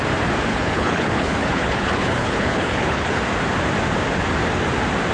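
Mountain river rushing over rocks: a steady, unbroken water noise.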